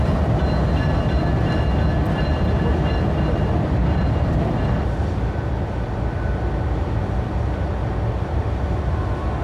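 GEU-20 diesel-electric locomotive engine running as the locomotive moves slowly through the yard. Its low, steady rumble eases a little about halfway through as it pulls away.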